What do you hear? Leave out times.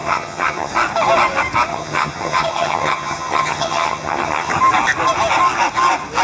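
A flock of flamingos honking: many short calls overlap in a continuous chatter.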